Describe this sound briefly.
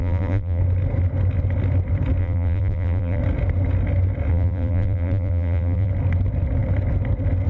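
Steady, loud low drone of a moving bicycle's tyre and road vibration, carried through a seat-post-mounted GoPro Hero 2 as the bike rolls along a paved path.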